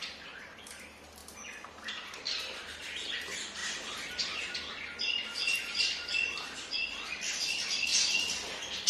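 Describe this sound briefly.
Cockatiels chirping in short calls while they feed.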